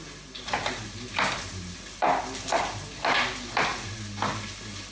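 Chef's knife chopping red pepper into chunks on a cutting board: a series of sharp knocks, about two a second and unevenly spaced.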